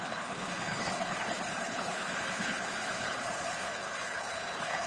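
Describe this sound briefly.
Truck engine running steadily at raised idle with the power take-off engaged to drive the bucket truck's boom hydraulics, with a steady high tone over the engine.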